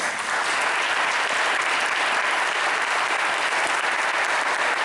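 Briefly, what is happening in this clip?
Audience applauding.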